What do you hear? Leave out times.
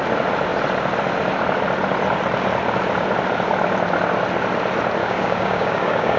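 Steady engine drone of cargo ships on the river.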